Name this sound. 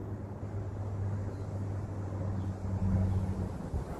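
wind noise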